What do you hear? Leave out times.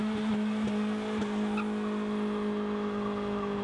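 A car doing a burnout: the engine is held at high revs on a steady note while the spinning tyres squeal.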